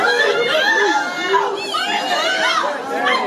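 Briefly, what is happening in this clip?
A crowd of many voices talking and calling out over one another, with some higher-pitched calls rising above the chatter now and then.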